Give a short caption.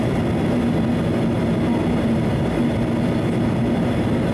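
Steady in-flight cabin noise of a Boeing 737-800, heard from a window seat beside the wing: its CFM56-7B turbofan engines and the airflow past the fuselage make an even drone with a low hum that does not change.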